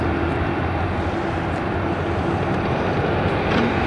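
Jet airliner engines running steadily at taxi power, a steady rumble with a held droning tone: a Boeing 787-8 Dreamliner manoeuvring on the runway before take-off, with a second airliner taxiing close by.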